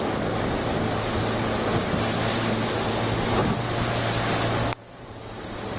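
Motor canoe running through river rapids: a steady low engine drone under loud rushing water and wind. About four and a half seconds in there is a sharp click, after which the whole sound drops suddenly and builds back up over a second or so.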